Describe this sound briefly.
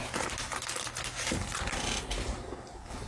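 Trading cards and their foil pack wrapper rustling and crinkling as they are handled.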